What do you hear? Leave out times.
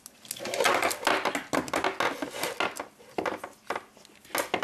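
Hands handling a racing quadcopter frame and its wiring.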